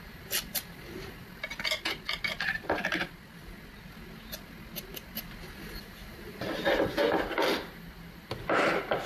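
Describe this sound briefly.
Metal palette knife scraping and clicking against the palette and painting surface in three short bursts of quiet handling, working acrylic paint.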